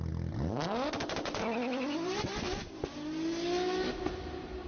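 Car engine revving and accelerating, its pitch climbing in two or three rising sweeps like gear changes before settling on a steadier note. A rapid run of sharp clicks comes about a second in, and a single knock about three seconds in.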